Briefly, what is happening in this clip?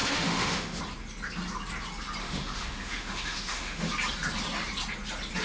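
Water sloshing and splashing in a cooking pot in two longer swells.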